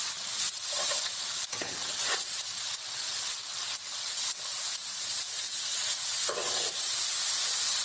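Beef pieces sizzling steadily in hot sesame oil in a frying pan, fried well and done. A metal spoon scrapes against the pan a few times as the meat is stirred and scooped out.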